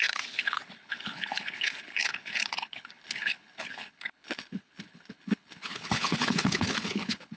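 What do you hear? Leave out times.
Small dog chewing and crunching pieces of chestnut fed from a hand, with many crisp bites and clicks.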